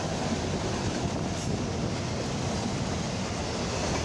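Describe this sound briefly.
A freight locomotive's horn sounds one long blast as the train approaches.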